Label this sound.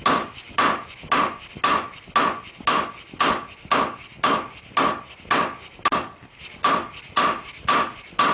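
hammer on anvil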